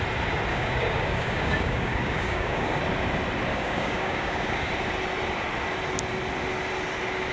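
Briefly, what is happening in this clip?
Airbus A320-232 jet, with IAE V2500 turbofan engines at takeoff thrust, heard through its takeoff roll and climb-out.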